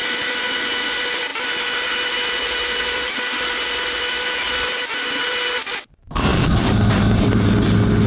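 A power tool's electric motor running steadily with a whine, stopping about six seconds in; a louder, deeper machine sound then runs for about three seconds and cuts off just before the end.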